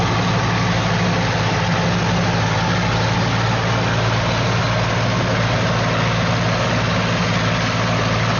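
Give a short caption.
New Idea 705 Uni System power unit with a Uni Chopper forage harvester running steadily under load while cutting and chopping corn for silage: a continuous engine drone under a dense even rush of machinery noise.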